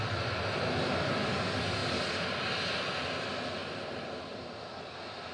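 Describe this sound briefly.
Recorded soundscape playing as the dance's accompaniment: a steady rushing roar that slowly swells and fades.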